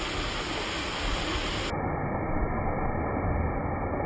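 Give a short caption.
Steady rushing noise of outdoor water-park ambience, water running and spraying, with no distinct events.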